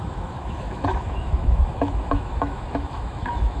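Rammer ramming the cartridge home in the bore of a 4-pounder field gun: a knock about a second in, then four quick knocks about three a second, each with a brief ring from the barrel. Wind rumbles on the microphone.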